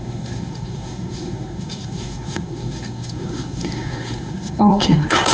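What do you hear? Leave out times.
Soft, faint rustling and scratching of fingers pushing fibre stuffing into a small crocheted piece and handling the yarn.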